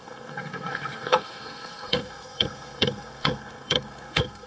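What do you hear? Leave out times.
Underwater hiss and bubbling from divers' scuba regulators, broken by scattered sharp clicks.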